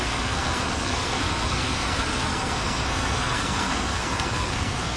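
An engine idling: a steady low rumble that does not change.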